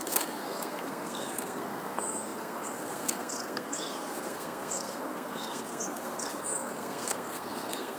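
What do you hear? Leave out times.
Morakniv 106 carving knife shaving a wooden stick while feather-sticking, its blade biting deep.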